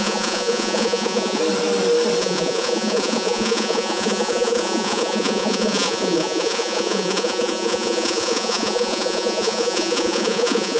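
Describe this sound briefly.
Upright vacuum cleaner running steadily while it is pushed over a low-pile carpet runner, sucking up fine dirt. It gives a constant rushing of air with a steady mid-pitched motor hum.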